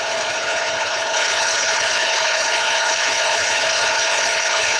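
Milling machine running with a roughly 20 mm end mill taking a light finishing cut along the side of an aluminium block: a steady machine hum with several steady tones and a hiss of cutting that gets a little louder about a second in.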